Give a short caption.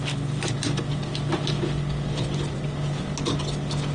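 Scattered small metal clicks and taps as a T-handle driver turns #6 screws into the aluminum tooling plate and the parts are handled, over a steady low hum.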